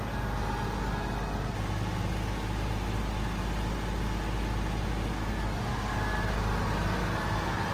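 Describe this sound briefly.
Engine of a Chao Phraya express river boat running under way, a steady low drone that shifts in pitch a few times.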